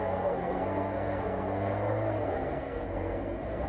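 Engine of a Lada Niva 4x4 running steadily, its pitch shifting slightly, while the vehicle sits stuck in deep mud and water.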